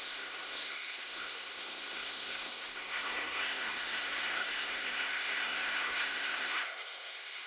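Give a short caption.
Angle grinder with a cutting disc slicing through a rusty steel car wheel rim.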